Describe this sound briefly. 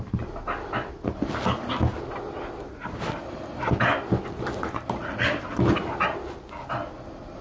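Staffordshire bull terrier panting and making short playful noises in irregular bursts.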